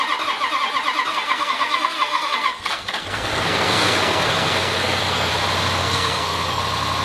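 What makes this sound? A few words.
car engine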